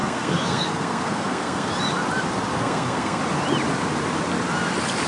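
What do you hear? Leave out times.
Outdoor ambience with a steady background hiss and a few short, scattered bird calls.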